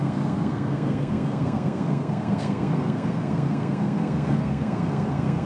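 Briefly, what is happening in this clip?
Glass-blowing glory hole burner running with a steady low rumble while a gather of glass is reheated inside.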